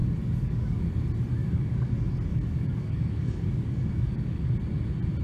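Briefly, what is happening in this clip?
Steady low rumble of a jet airliner's engines and airflow heard inside the passenger cabin in flight.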